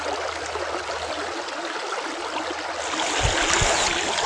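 Shallow creek water running over stones in a riffle: a steady rush. It gets a little louder near the end, where a few low thumps sound.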